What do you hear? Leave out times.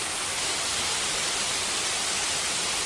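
Tall waterfall's falling water making a loud, steady rush.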